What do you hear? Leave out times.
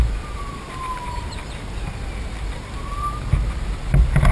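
Gusty wind buffeting the action camera's microphone: irregular low rumbling blasts and a few sharp thumps.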